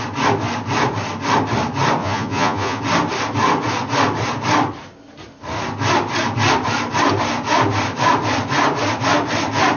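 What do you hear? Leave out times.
Backsaw cutting through a pine board by hand, with fast, even back-and-forth strokes.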